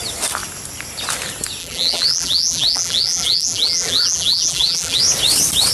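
Chick peeping: a steady, evenly spaced series of high, upward-sweeping peeps, about three a second, starting about two seconds in.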